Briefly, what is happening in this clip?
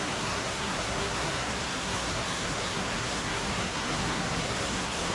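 Waterfall rushing.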